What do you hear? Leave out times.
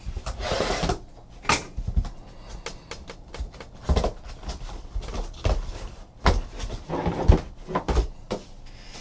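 Cardboard trading-card mini-boxes handled, with repeated knocks and taps as they are lifted out and stacked on a table.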